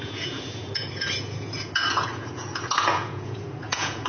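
Small stainless-steel bowls clinking and scraping against each other and the pressure cooker's rim as washed lentils are tipped into the cooker: several light metallic knocks spread over a few seconds.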